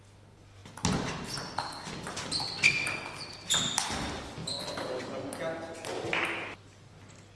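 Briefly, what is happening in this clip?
Table tennis rally in a large hall.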